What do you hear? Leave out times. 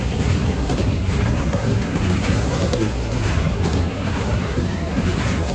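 Freight train of intermodal well cars rolling steadily past, a continuous low rumble of steel wheels on rail with repeated clacking as the wheels cross rail joints.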